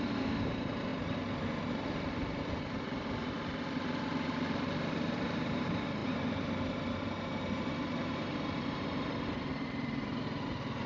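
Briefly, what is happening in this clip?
The 313 cc single-cylinder engine of a BMW G310GS motorcycle running steadily while riding along.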